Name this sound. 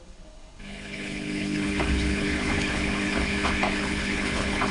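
washing machine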